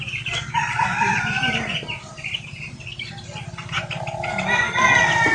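Vanaraja chickens in a poultry pen calling, with a longer crow-like call near the end, over a steady low hum.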